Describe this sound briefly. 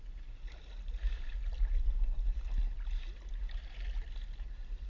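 Water sloshing and splashing against the side of a boat as a hooked mako shark moves at the surface, over a steady low rumble.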